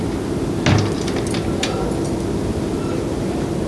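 Glass waist door of a grandfather clock swung shut with one thump about a second in, followed by a few faint clicks, over a steady low room hum.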